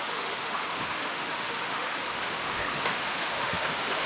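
Small mountain stream flowing in a steady rush of water; it is the runoff that has been running down the hiking trail itself.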